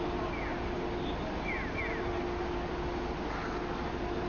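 Scania N280UB city bus idling at a stop with a steady hum, its door open for boarding. A few short falling chirps sound about half a second and two seconds in.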